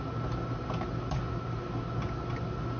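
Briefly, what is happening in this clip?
Steady hum of a room air conditioner, with a few small sharp metal clicks and taps as screws and parts go back into a radio chassis.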